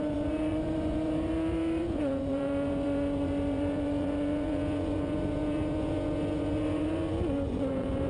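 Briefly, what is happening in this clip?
2004 Honda CBR1000RR's inline-four engine through a Micron full exhaust line, heard from on board.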